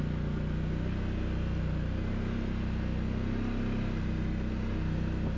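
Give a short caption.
Can-Am Outlander 700 Pro XU ATV's single-cylinder engine running steadily at easy, light throttle while riding along a trail.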